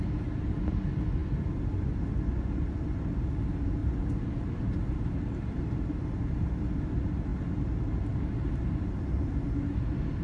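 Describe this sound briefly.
Steady low rumble of a Boeing 787-10's jet engines and rushing air, heard inside the cabin on final approach, with a steady hum running under it.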